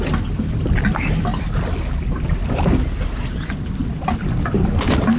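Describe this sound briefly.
Steady wind and water noise around a small fishing boat drifting offshore, a low rumble with scattered light knocks and clicks.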